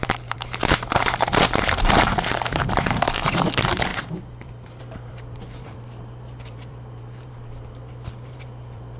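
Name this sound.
card pack wrapper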